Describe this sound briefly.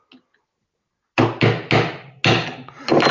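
Mallet striking a steel drift against a bolt in a plastic knob's hex socket.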